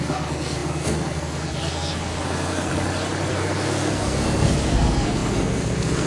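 A large truck's engine running steadily at low revs, swelling louder about three and a half to four and a half seconds in.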